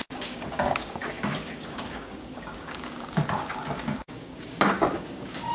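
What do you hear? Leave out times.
Cocker spaniel lapping beer from a bowl.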